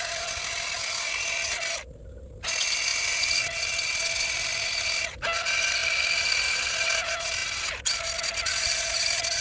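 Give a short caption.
Angle grinder running steadily with a high whine as it grinds the rough, chainsaw-marked bottom of a pin oak block smooth and flat.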